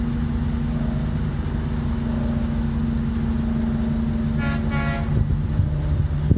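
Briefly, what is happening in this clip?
Diesel freight locomotive approaching, its low engine rumble growing steadily louder.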